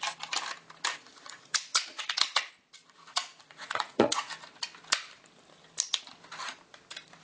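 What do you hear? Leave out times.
Black plastic shell of an HP HSTNN-LB88 laptop battery pack being pried open with a flat screwdriver.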